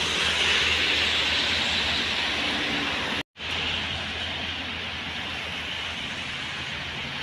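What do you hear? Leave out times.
Highway traffic passing.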